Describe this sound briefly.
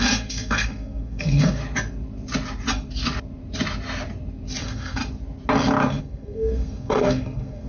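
Chef's knife slicing red chillies on a bamboo cutting board: irregular knocks of the blade against the wood, some coming in quick runs.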